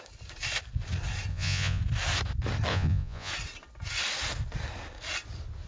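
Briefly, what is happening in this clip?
Small snow shovel scraping and digging into packed snow in a series of uneven, gritty strokes, burying snow stakes to anchor the tent, with a low wind rumble on the microphone.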